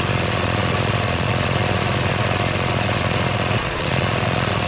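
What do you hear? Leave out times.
Bad Boy Maverick zero-turn mower's engine running steadily just after starting.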